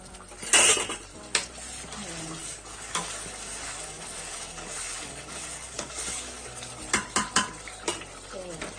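Metal spoon stirring a simmering tomato sauce in a stainless steel pot, scraping and knocking against the pot, with a loud clank about half a second in and a quick run of clinks around six and a half to seven and a half seconds in.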